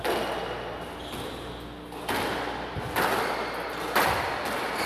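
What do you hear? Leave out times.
Squash rally.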